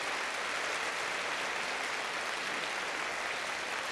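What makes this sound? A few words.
audience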